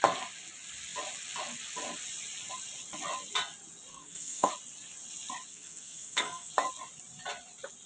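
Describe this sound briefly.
Chopped garlic sizzling in hot oil in a wok while a spatula stirs and scrapes it, with frequent taps against the pan.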